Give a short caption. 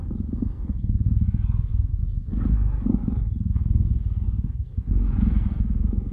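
Cheetah purring while its head is stroked.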